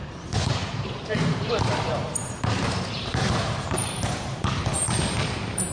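A basketball being dribbled on a hard court, a bounce about every three-quarters of a second, with a few short high squeaks from about halfway in.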